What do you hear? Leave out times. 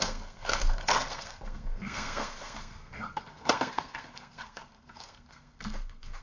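Hockey card packs from Upper Deck blaster boxes being torn open by hand: the wrappers crinkle and tear in irregular bursts.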